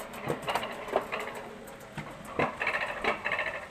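Roller coaster car clicking and clattering on its track as it is hauled up the lift, with irregular knocks.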